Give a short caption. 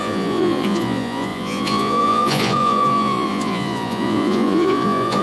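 RepRap Prusa 3D printer's stepper motors singing as the head traces circles.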